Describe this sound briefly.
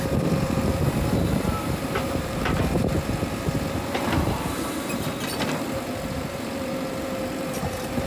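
Diesel engine of a JCB 3DX backhoe loader running steadily while digging and loading soil, with a steady high whine over the engine note.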